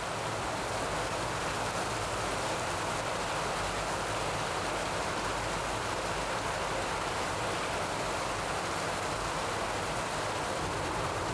Poznan, Mateckiego Street - suppressed storm
sounds of rain and thunder recorded over an ajar window.
Poznań, Poland, April 2014